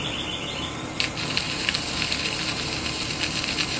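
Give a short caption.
Celluloid phonograph cylinder played through a hand-held paper cone.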